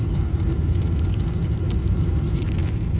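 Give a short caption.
Steady engine and road noise of a moving car, a loud low rumble with a faint steady hum over it.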